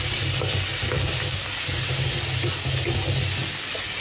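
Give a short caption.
Raw prawns frying in hot oil in a wok with shallots and garlic, a steady sizzle, stirred with a wooden spatula that gives a few faint clicks against the wok.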